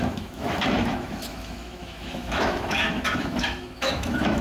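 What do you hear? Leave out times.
Caterpillar tracked hydraulic excavator demolishing a masonry building.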